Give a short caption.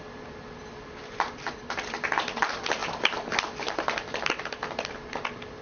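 Applause.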